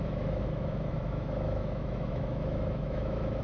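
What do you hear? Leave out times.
Motorcycle engine running steadily at cruising speed, heard from on board the moving bike.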